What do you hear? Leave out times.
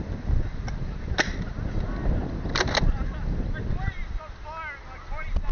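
Wind and movement rumbling on a moving body-worn camera's microphone.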